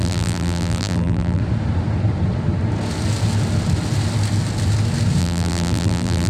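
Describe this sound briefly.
Steady road noise of a car driving on a rain-wet expressway, heard from inside the cabin: a low tyre rumble with a hiss of rain and spray.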